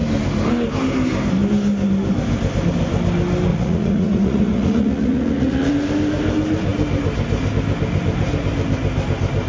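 Several rally car engines running at low speed in a slow-moving queue. One engine note climbs gradually over a few seconds and then eases back, under a steady mix of other engines.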